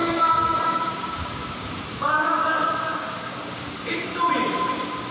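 A man's voice chanting into a microphone in long, held, sliding notes, in three phrases of one to two seconds with short breaks between them.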